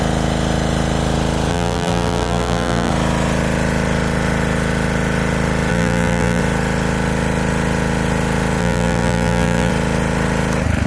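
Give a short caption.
Honda single-cylinder four-stroke engine on a Ryobi pressure washer running steadily at speed, with the jet of water hissing from the wand.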